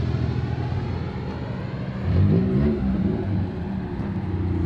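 A low-flying aircraft passes overhead with a slowly falling whine, over the rumble of idling car engines. A few short rev blips come about two seconds in and again near the end.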